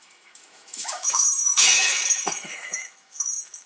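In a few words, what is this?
puppy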